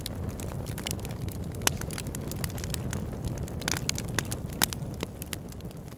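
Campfire crackling: a steady low rush of burning wood with many sharp pops and snaps, fading out near the end.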